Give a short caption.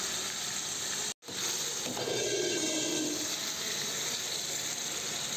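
Hot oil sizzling steadily in a frying pan as tomato pieces fry, with the occasional scrape of a steel spoon stirring them. The sizzle is broken off for an instant a few times.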